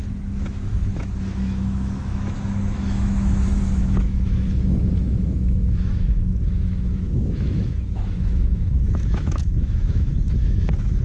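Wind buffeting an action camera's microphone on a moving bicycle, with the tyres rolling on asphalt and a steady hum for the first half. From about nine seconds in, the ride turns bumpier, with rattles and knocks as the bike goes onto a grass path.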